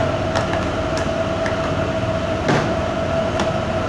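A steady background hum holding one even tone, broken by a few light clicks and one sharper knock about two and a half seconds in, as when containers are handled on a kitchen counter between adding seasonings.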